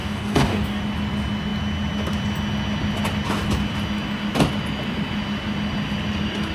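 Distant Cessna Citation Ultra business jet on its landing rollout: a steady hum from its twin Pratt & Whitney JT15D turbofans with a faint high whine. Two sharp clicks, about half a second in and just under five seconds in.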